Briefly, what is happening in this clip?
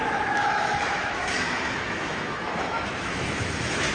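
Ice hockey game sounds in a rink.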